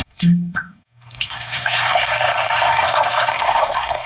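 A drink poured out in a steady trickling stream for about three seconds, starting about a second in.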